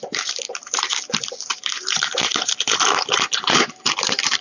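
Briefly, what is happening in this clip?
Foil wrappers of Bowman baseball card packs crinkling and tearing as they are pulled open by hand.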